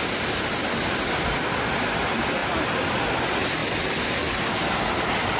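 Waterfall and the creek below it rushing steadily: an even, unbroken hiss of falling water.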